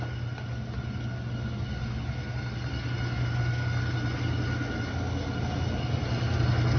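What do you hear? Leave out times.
Old Whirlpool agitator washing machine running with a steady low hum and a rattling, grinding noise, which the owner suspects comes from a failing pump.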